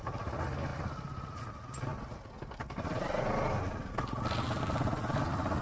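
Kawasaki Versys motorcycle riding at a steady pace, its engine running low and even under wind and road noise. A brief click about four seconds in.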